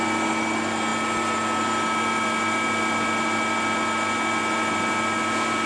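Schiavi HFBs 50-25 hydraulic press brake running idle: a steady hum with several constant tones over even noise from its pump and motor, with no bending strokes or knocks.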